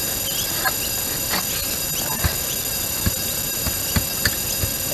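A long-handled digging tool being driven into the soil of a post hole: a series of dull thuds, about one a second at first and closer together near the end.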